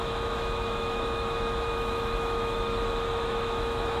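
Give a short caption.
Osaka Metro 25 series subway train standing at the platform, giving off a steady electrical hum with a few constant whine tones. A loud hiss fades out in the first moment.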